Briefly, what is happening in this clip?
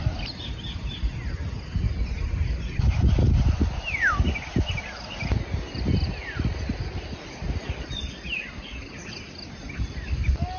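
Outdoor ambience.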